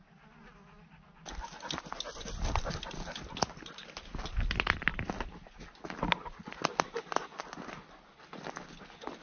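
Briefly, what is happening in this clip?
Chesapeake Bay retrievers panting as they trot along a dry dirt trail.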